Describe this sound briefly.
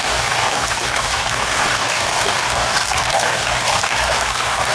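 Aquarium air stone bubbling steadily in a fish tank, a continuous fizzing trickle of water, with a low steady hum underneath.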